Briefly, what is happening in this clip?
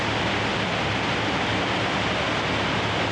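A steady, loud rushing hiss.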